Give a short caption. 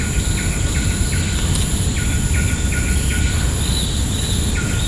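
Outdoor ambience.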